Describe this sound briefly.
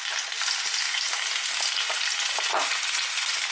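Kitchen knife slicing zucchini on a cutting board: irregular sharp clicks as the blade meets the board, over a steady sizzle of food frying in oil.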